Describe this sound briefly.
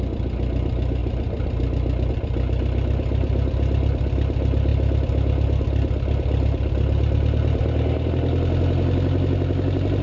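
Piper J3 Cub's four-cylinder opposed engine and propeller running at full power on the takeoff roll.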